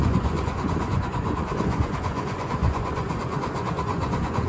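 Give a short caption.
Ride-on live steam train in motion, heard from a car just behind its diesel-fired 4-6-2 Pacific locomotive in Daylight livery: a steady rumble of wheels on the rails with fine rapid clicking.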